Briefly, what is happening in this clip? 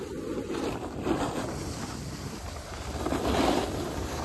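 Wind rushing over the microphone of a camera carried downhill at speed, mixed with snowboard edges scraping packed snow.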